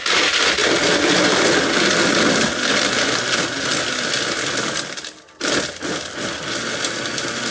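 Countertop blender running, crushing ice for a margarita with a gritty crackle. It stops about five seconds in, then starts again more quietly for the last few seconds.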